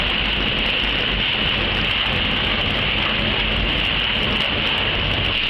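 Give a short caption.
Industrial refrigerator and washing-machine shredder running with its feed conveyor: a loud, steady grinding din.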